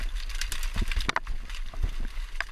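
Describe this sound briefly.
Dry reed and grass stalks rustling and crackling as they are pushed aside by hand, with four louder snaps and swishes spread through, over a steady low rumble.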